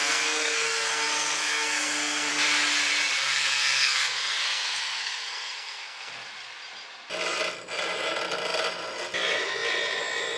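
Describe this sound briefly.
Angle grinder and bench grinder grinding and cutting steel plate, each running steadily with a loud hiss over a low hum, in four short stretches that start abruptly. These are the steel hinge plates being cut and shaped from a cardboard template.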